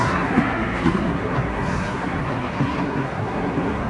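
Steady road traffic noise, an even rumble and hiss with no distinct events.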